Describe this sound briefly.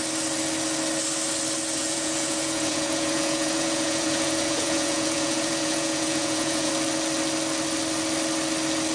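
Chinese mini lathe running at a steady speed with a constant whine while a small solid carbide boring bar cuts a bore in 316 stainless steel.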